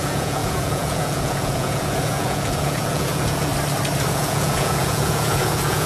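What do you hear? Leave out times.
A steady low mechanical hum, like an engine running, that holds unchanged throughout, with voices faintly in the background.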